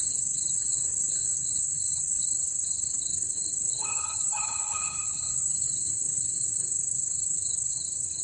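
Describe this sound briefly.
Beagle hounds baying on a rabbit trail.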